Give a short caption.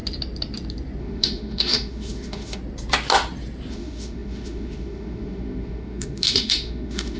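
Small nail polish bottles being handled on a tabletop: scattered light clicks and taps as bottles are picked up and set down.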